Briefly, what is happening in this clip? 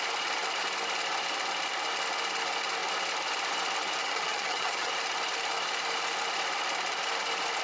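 Bridgeport milling machine running and cutting, steady machining noise with a constant motor hum, as the welded-up jaws of a Lovejoy coupler are milled back to shape.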